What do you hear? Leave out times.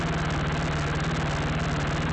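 Off-road vehicle's engine idling, loud and steady.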